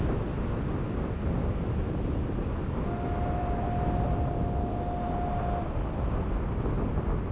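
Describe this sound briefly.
Strong wind buffeting the microphone of a paraglider in flight, a steady heavy rumble.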